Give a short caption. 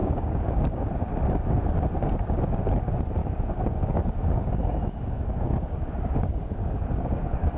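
Riding a Suzuki V-Strom 650 motorcycle: a loud, steady rush of wind on the microphone, with the bike's V-twin engine and road noise running underneath.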